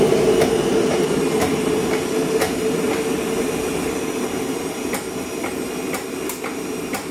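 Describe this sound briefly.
Saeco Incanto bean-to-cup espresso machines at work.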